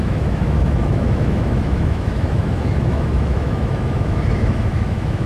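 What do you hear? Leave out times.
Car ferry's engines running, a steady low rumble heard from the vehicle deck.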